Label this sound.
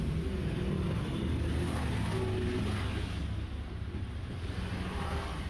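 vehicle engine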